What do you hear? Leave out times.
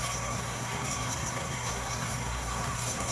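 Atlas metal lathe running steadily under power while a boring bar cuts inside the bore of a 2-inch hex stock workpiece: an even machine hum with a thin steady high tone.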